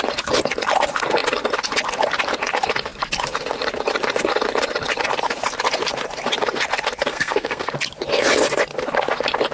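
Close-miked eating sounds: a person chewing with rapid, irregular wet clicks and lip-smacks, with a louder burst near the end.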